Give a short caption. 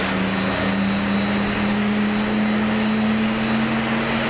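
Jet engines of a Boeing 777-200ER climbing out after takeoff.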